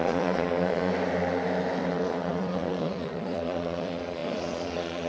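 Several speedway motorcycles racing around a dirt oval, their single-cylinder engines making a loud, steady, high engine note that eases slightly partway through.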